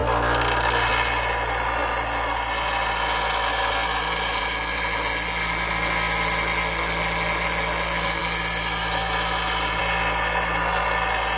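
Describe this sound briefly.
Bench grinder motor running steadily while the steel blade of a sanggot, a Filipino hooked knife, is ground against the wheel, throwing sparks.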